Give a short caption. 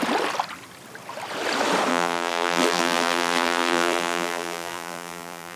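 Small sea waves washing onto the shore.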